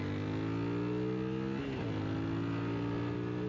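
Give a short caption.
Yamaha Virago cruiser's V-twin engine accelerating through the gears.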